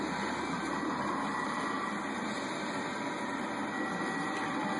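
Steady mechanical whir and hum of a powered-up delta 3D printer, with a faint steady whine above it.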